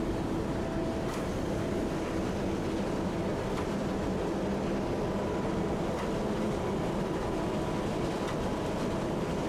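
Truck-loading belt conveyor running under load, its electric drum motor driving the belt: a steady mechanical drone with a faint even hum, and a faint tick about every two seconds.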